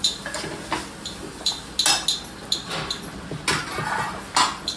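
Irregular light clinks and taps of hands working at a kitchen counter as a colocasia-leaf roll is shaped for tying, with a few sharper clicks about two seconds in and again toward the end.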